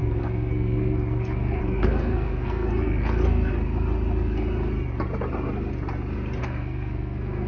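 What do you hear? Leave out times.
Engine of a small off-road vehicle running at a steady speed while it is ridden along, with a few brief knocks.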